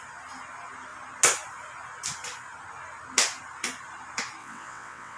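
Six short, sharp clicks at uneven intervals, the first and fourth loudest.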